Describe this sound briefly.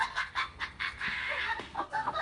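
A rooster squawking during a scuffle with a dog while a person laughs in quick bursts.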